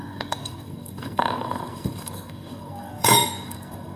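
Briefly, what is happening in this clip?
A metal spoon clinking and scraping on a ceramic plate, mixed with chewing and the crunch of a fried cracker being broken up and eaten.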